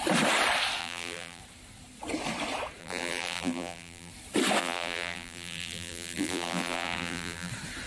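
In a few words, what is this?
sea waves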